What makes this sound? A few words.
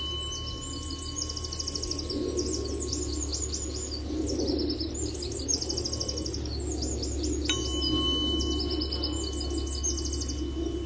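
tuning fork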